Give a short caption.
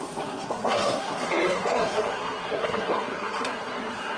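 Inside a KONE Monospace 700 traction elevator car during a run: knocks and rattles from the car and its doors over a steady background noise.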